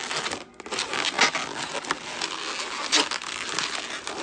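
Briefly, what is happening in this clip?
Inflated 260 latex twisting balloons rubbing and squeaking against each other and the hands as they are twisted and bent into shape, in an irregular run of scrapes.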